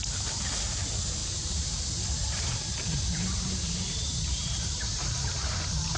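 A young macaque moving through leafy undergrowth, with two sharp clicks about a third of half a second in and another small one near the end, over a steady high hiss.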